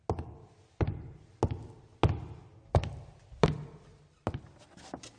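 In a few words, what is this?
knocking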